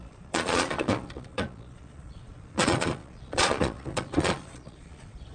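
Lawn tractor battery's plastic case knocking and scraping against the tractor's battery compartment as it is worked down into a snug fit, in several bursts of sharp knocks with a last single knock near the end.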